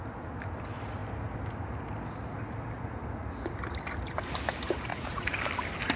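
Small dog stepping down into shallow pond water at the edge, with light splashes and sloshes beginning a little under halfway in, over a steady low background noise.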